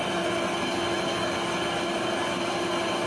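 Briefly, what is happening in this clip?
Rainbow water-filter vacuum's motor running steadily with an even whoosh and a constant hum.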